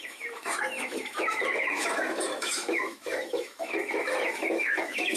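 Chickens clucking quietly, many short calls overlapping from several birds.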